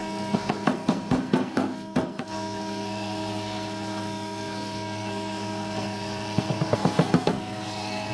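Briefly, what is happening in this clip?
Pine mortise-and-tenon joints being knocked home with a wooden mallet.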